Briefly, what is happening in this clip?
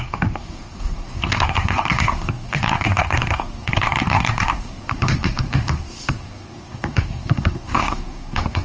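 Typing on a modded Akko 5075S mechanical keyboard with Gateron Milky Yellow linear switches: fast runs of keystrokes with a 'creamy' clack, broken by a few short pauses.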